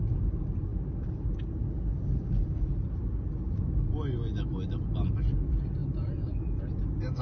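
Steady low rumble of a car driving, heard from inside the cabin, with a voice faintly audible about four seconds in.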